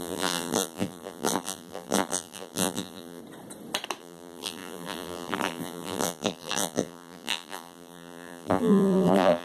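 Plastic squeeze bottle of tartar sauce being squeezed and handled, giving irregular sharp clicks and crackles. A brief low pitched tone of under a second comes near the end.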